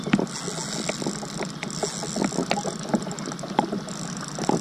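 Fishing reel working against a hooked jack crevalle: a high whir from the reel runs for about two seconds, stops, and comes back near the end, over scattered light clicks.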